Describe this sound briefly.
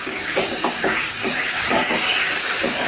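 Coconut and jaggery filling sizzling in a pan as the jaggery melts, stirred and scraped with a spatula: a steady hiss with many short, uneven scrapes and light taps.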